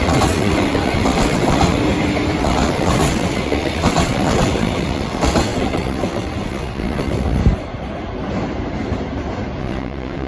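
Container freight wagons rolling past, their wheelsets clacking over rail joints in a run of sharp knocks over a steady rumble. The last wagons go by, with a final knock near eight seconds in, and the rumble fades.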